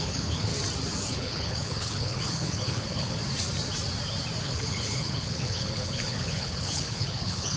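Forest ambience: scattered short bird chirps over a steady high-pitched hum and a constant low rumble.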